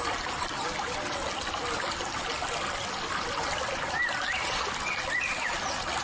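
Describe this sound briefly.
Shallow rocky stream flowing steadily, with water trickling and splashing over a small cascade between stones.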